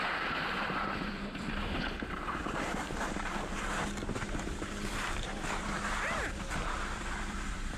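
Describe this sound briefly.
Wind buffeting the microphone, with skis scraping and shuffling on packed snow and a faint steady hum underneath.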